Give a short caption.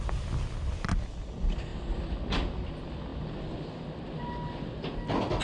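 Steady low road rumble of a moving vehicle.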